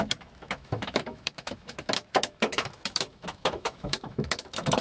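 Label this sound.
hail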